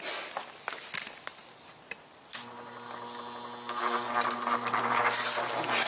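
A few clicks and knocks of handling, then a sharp click about two and a half seconds in as a small bench grinder's electric motor switches on and runs with a steady hum. The hum grows louder and noisier about a second later, as the grinder's speed knob is turned.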